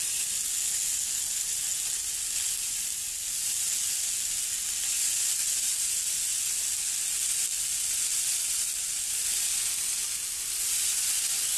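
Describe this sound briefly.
Bacon-wrapped potato pieces sizzling loudly as they are laid on the hot ribbed plate of a Tristar contact grill.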